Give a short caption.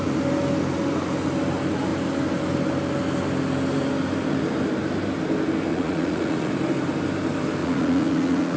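Long-reach demolition excavator's diesel engine and hydraulics running steadily, with a droning tone that shifts in pitch a few times.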